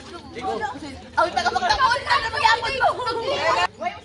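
Voices of people chattering and calling out, with no words the recogniser could make out; the talk gets louder about one and a half seconds in.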